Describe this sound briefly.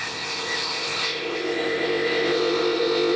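Ryobi table saw running with a steady motor whine as its blade cuts a notch in a wooden block.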